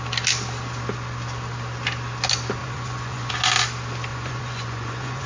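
A few light clicks and clinks of small screws and a plastic cover piece being lifted off a car's folding wing-mirror motor assembly. The loudest cluster comes about two thirds of the way in, over a steady low hum.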